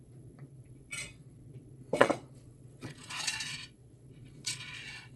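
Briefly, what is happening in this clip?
Sheet-metal case and front panel of a soldering and rework station being handled on a desk: scattered metallic clinks and light scrapes.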